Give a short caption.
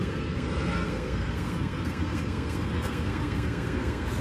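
Norfolk Southern double-stack container train rolling past close by: a steady, loud rumble of its wheels on the rails.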